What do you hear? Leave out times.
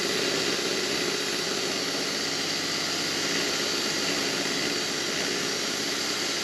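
Mondial Prática Duo Black stand mixer running steadily, its twin beaters whipping cold egg whites into foam in the bowl.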